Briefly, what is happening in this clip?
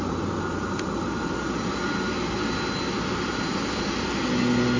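Engine noise from an Airbus A321neo and the tug at its nose.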